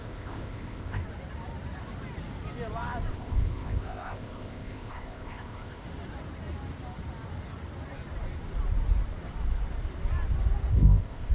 Ipanema, RJ. - Dois de Fevereiro
- Ipanema, Rio de Janeiro, Brazil, February 2013